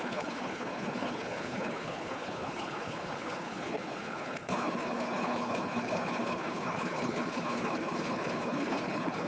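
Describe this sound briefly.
Diesel engine of a BR Class 14 diesel-hydraulic shunter, a Paxman Ventura V6, running steadily as the locomotive moves slowly past.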